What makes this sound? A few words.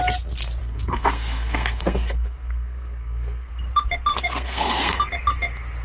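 warning chime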